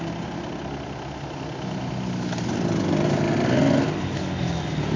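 Several off-road motorcycle engines running as the bikes ride round the track, growing louder over the first four seconds as one bike passes close.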